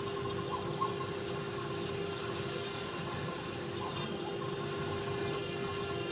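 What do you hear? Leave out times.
Eight-spindle CNC router carving wood: the spindle motors run with a steady tone over the noise of the bits cutting.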